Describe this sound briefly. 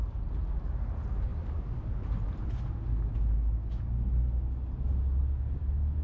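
Urban street ambience with cars passing: engines and tyres over a constant low rumble, with engine pitch rising and falling as vehicles go by.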